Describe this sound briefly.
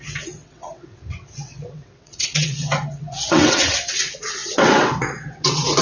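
A large sheet of paper rustling and crinkling as it is lifted, folded and pressed flat by hand, in several separate bursts.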